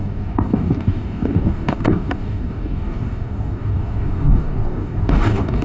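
A few scattered light clicks and knocks, the loudest about two seconds in, then a dull thump about four and a half seconds in and a short cluster of knocks soon after.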